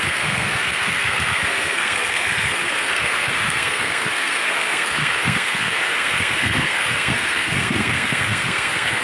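Heavy rain pouring steadily onto a wet road and waterlogged grass: a dense, even hiss, with irregular low bumps scattered through it.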